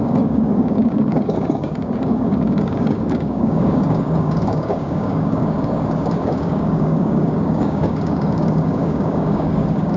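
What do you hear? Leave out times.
Cabin noise of a Class 117 diesel multiple unit on the move: the steady drone of its underfloor diesel engines mixed with the rumble of wheels on the rails.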